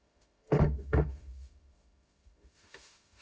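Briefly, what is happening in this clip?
An old rusty steel pulley block being handled on a wooden bench.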